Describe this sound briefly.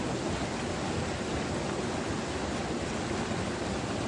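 Mountain stream rushing over rocks in a small cascade, a steady, even rush of water.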